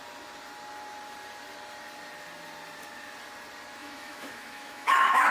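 A chihuahua barks twice in quick succession near the end, over the steady hum of a robotic vacuum running.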